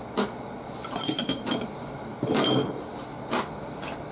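Close-up eating sounds: chewing with short mouth clicks about once a second. Chopsticks clink against tableware a little over a second in, then clatter louder with a brief ring as they are set down past the middle.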